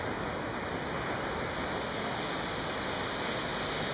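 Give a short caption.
Ocean surf breaking and washing through the shallows: a continuous rush of water that swells and eases as waves come in, with some wind buffeting the microphone.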